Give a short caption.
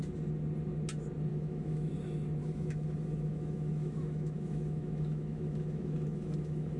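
Steady cabin drone inside an Airbus A320 taxiing at low speed with its jet engines at idle, a constant low hum under an even rush of air noise.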